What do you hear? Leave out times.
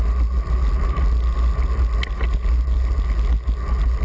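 Wind buffeting an action camera's microphone on a moving bicycle, a loud steady low rumble, with the hiss of tyres rolling on pavement.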